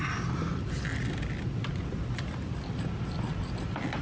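Gloved hands fitting an intercooler charge pipe and its couplers in an engine bay: scattered small clicks, rubs and creaks over a low steady hum.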